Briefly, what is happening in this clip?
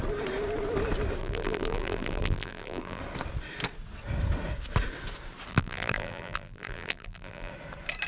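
Mountain bike rolling over a rough, wet trail, with constant rattles and knocks from the bike and a few heavier low thumps. A wavering buzz comes and goes over the top.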